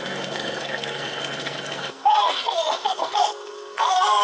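Thin stream of water pouring from a stone wall spout into a basin, a steady splashing. It cuts off suddenly about two seconds in, and a high-pitched voice sounds twice.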